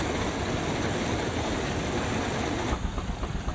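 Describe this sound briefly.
A steady hissing rush from old sawmill and steam machinery, cut off and changing abruptly several times.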